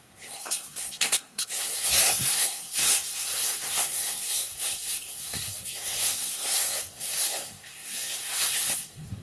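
Close rustling and rubbing in irregular strokes, like clothing or foliage brushing near the microphone. It starts about half a second in and stops about eight and a half seconds in.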